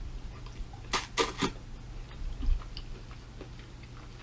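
Close-miked chewing of a mouthful of noodles (shrimp scampi with ramen), with a few short, sharp wet noises about a second in.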